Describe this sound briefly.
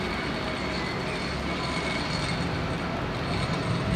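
Town street noise: a steady vehicle engine hum.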